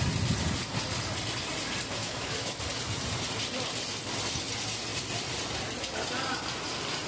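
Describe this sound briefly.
Heavy rain pouring down on paved ground, a dense, steady hiss of drops striking the surface.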